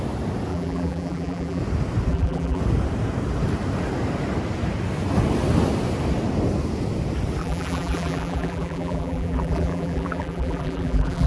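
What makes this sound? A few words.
ocean surf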